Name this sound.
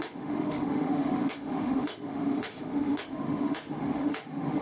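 hammer on anvil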